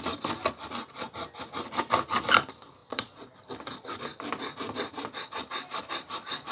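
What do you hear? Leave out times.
A knife blade sawing into the rim of a paper cup in rapid back-and-forth strokes.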